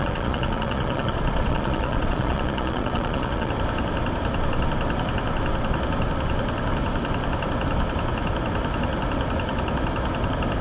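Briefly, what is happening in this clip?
9.5mm cine film projector running: a steady mechanical whirr with a fast, even clatter of the film transport.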